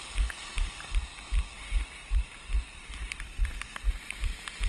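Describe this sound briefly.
A runner's footfalls heard through a GoPro action camera.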